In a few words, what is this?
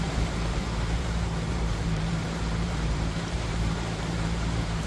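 rain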